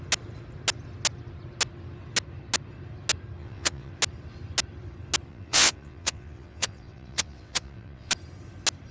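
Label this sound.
crossing bell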